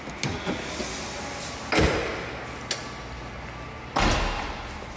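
BMW X5's split tailgate being shut: two heavy thuds about two seconds apart, with a couple of light clicks before the first.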